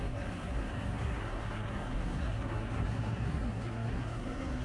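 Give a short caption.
Turbo diesel pickup engine pulling steadily, heard from inside the cab, under a thin high turbo whistle.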